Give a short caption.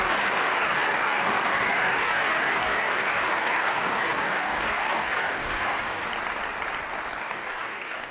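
Audience applauding.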